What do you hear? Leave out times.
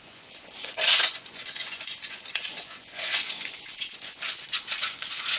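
A cardboard Panini Prizm trading-card box being torn open, its wrapping and the foil card packs inside rustling and crinkling. It comes in scattered short tears and rustles.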